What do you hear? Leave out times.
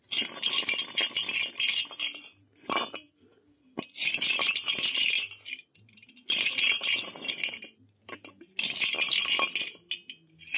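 Hollow copper ball twirled by hand on a concrete slab.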